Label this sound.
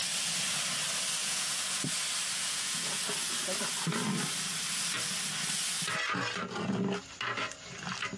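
frying food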